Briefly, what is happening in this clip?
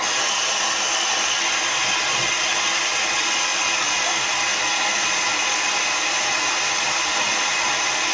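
Water running from a sink tap into plastic water jugs, filling them.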